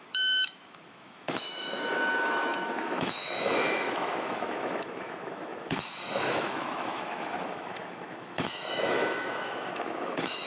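Shot-timer start beep, then five rifle shots a few seconds apart, each followed by the ring of a hit steel target. Rustling of movement fills the gaps between shots as the shooter changes position: standing, kneeling, prone and back up.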